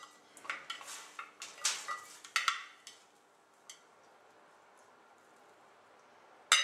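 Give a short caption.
Metal utensil clinking and scraping against a glass baking dish while pork ribs are turned in it.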